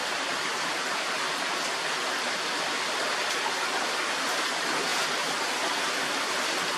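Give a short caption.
Steady rain falling during a thunderstorm, an even hiss with a faint tap now and then.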